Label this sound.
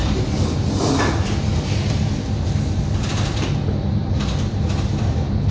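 whiteboard marker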